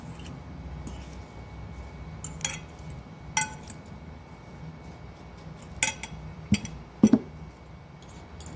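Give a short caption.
Two metal forks clinking irregularly against a glass bowl as a shredded cabbage salad is tossed.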